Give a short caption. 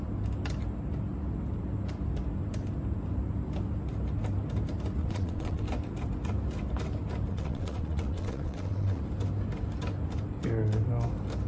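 Irregular small clicks and taps of screws, a screwdriver and metal parts being handled while a cassette deck is put back together, over a steady low hum.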